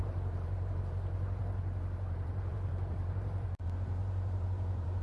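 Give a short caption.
Narrowboat engine running steadily under way, with wind buffeting the microphone.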